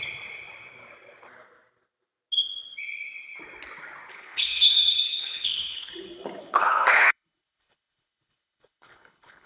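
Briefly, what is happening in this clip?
Table tennis rally: the ball clicking off the bats and the table, with high squeaks of shoes on the court floor. The sound drops out to dead silence a few times.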